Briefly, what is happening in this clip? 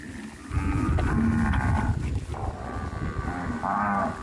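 A herd of zebu cattle mooing, many animals calling over one another in long, loud moos, one after another with only short gaps.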